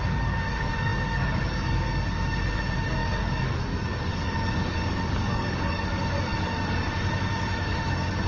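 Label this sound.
motorcycle engine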